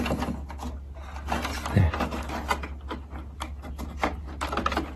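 Irregular small clicks and rattles of plastic wire connectors and leads being handled and pressed onto a mini split indoor unit's control board, with a sharp click right at the start and another about two seconds in.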